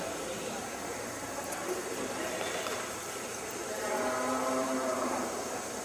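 A bovine mooing once, one held call of a little over a second about four seconds in, over a steady background hum.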